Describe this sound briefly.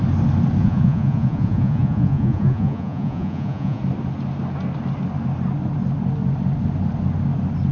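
The engine of a glass-bottom tour boat running offshore.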